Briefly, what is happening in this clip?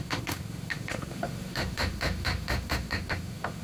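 Steel chisel being struck by a hammer, chopping into a hardwood block.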